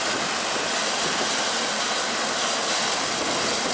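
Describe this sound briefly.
Kubota ER470 combine harvester running while harvesting rice: a steady, loud mechanical din of engine and threshing machinery that holds constant throughout.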